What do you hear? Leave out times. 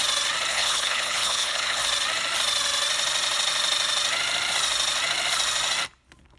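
Valve grinding compound grinding between a valve face and its seat in a 062 Vortec small-block Chevy head as the valve is hand-lapped with a suction-cup lapping stick.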